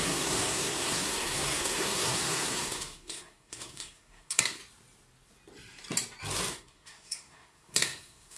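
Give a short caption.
Sewing machine stitching fabric.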